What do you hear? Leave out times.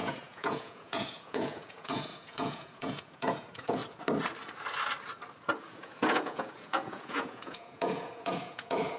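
Claw hammer driving nails into log timber.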